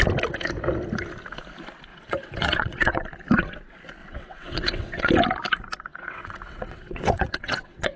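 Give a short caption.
Water gurgling and sloshing around a camera held just under the sea surface.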